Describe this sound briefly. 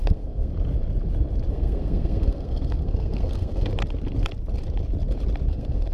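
Mountain bike ridden fast down a dirt trail: a continuous rush of wind on the microphone and tyres rolling over dirt, with frequent sharp clicks and rattles from the bike and stones over the bumps.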